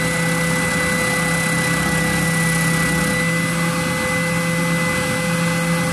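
Benchtop oscillating spindle sander running with a steady mechanical hum as the edges of a hardwood cutting board are sanded against its drum; the sound cuts off suddenly near the end.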